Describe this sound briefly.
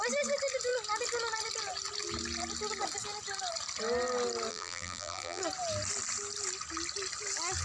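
Pond water trickling and splashing, with voices in the background.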